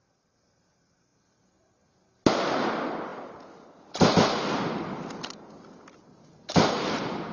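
Gunfire opening an ambush: after near silence, three loud shots about two and a half, four and six and a half seconds in, each followed by a long echo dying away.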